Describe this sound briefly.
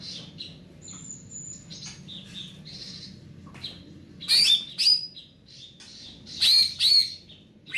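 A caged cucak ijo (green leafbird) singing: a long run of quick, high chirping notes and short warbled phrases with hardly a pause.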